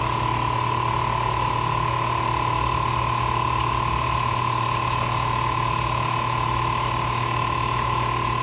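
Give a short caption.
Electric fan running steadily.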